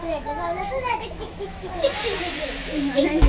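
Children's voices chattering and calling, with a short hiss about one and a half seconds in and a dull thump near the end.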